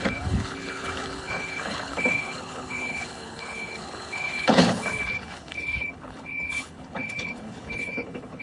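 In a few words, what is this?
forklift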